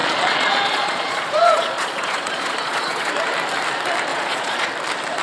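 A large congregation applauding and laughing in a big auditorium, a steady wash of clapping with a few individual voices calling out about one and a half seconds in.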